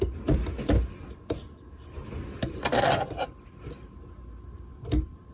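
Metal fly-tying tools handled at the vise while the thread is whip-finished: a handful of sharp clicks and taps, with a short rustle about two and a half seconds in.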